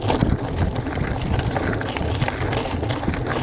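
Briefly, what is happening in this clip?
Wind buffeting a bike-mounted action camera's microphone as a mountain bike is ridden over dirt and gravel trail, with frequent knocks and rattles from the bike jolting over the rough ground.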